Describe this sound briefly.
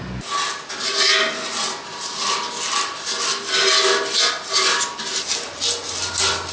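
Repeated rubbing and scraping strokes on the rusty sheet-metal fuel tank of a Pannonia motorcycle.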